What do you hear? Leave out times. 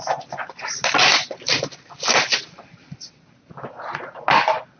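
Hands opening a sealed hockey card pack.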